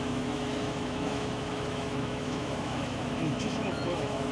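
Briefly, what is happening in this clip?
Fire engine's pump engine running with a steady, even drone, over the hiss of a fire hose spraying water.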